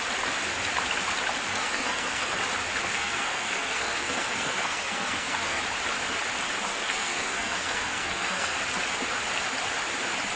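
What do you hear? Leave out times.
Flowing stream water rushing steadily, with a thin, steady high-pitched tone above it.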